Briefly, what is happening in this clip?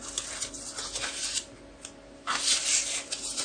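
Origami paper being handled and folded by hand: irregular crinkling and rustling with short sharp creasing noises.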